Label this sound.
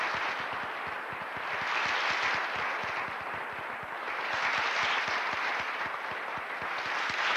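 audience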